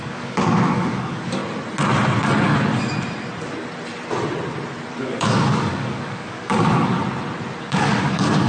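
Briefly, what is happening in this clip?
A basketball striking the rim, backboard and hardwood gym floor during shooting practice. About twenty sharp thuds come at irregular intervals, each echoing in the large hall.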